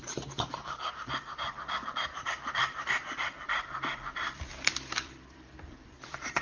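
French bulldog panting fast and steadily, quick even breaths in and out through its open mouth.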